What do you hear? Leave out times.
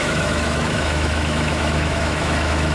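Kubota B2230 compact tractor's three-cylinder diesel engine idling steadily.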